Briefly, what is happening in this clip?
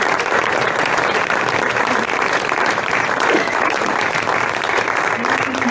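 A large seated audience applauding, a dense, steady clapping that holds its level throughout.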